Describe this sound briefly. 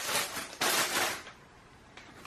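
Plastic poly mailer bag crinkling and tearing as it is ripped open by hand.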